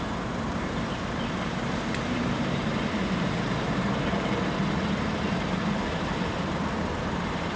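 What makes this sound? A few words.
vehicle engine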